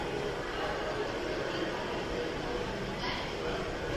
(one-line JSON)
{"title": "Montreal: Fairview Shopping center - Fairview Shopping center", "description": "equipment used: PMD660 w/ two SM58s\nThere were a lot of people.", "latitude": "45.47", "longitude": "-73.83", "altitude": "45", "timezone": "America/Montreal"}